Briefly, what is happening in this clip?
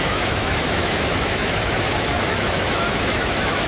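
Fukuroda Falls, a wide tiered waterfall, heard close up: a loud, steady rush of falling water.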